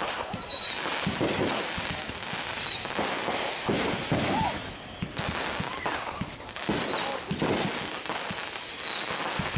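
Fireworks going off overhead: dense crackling and popping as gold crackling stars burst, with four long high whistles that fall in pitch.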